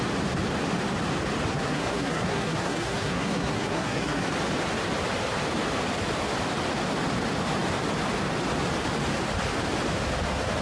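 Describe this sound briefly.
Sea surf: small waves breaking and washing up onto a sandy beach and against a rock breakwater in a steady rush, with occasional low buffets of wind on the microphone.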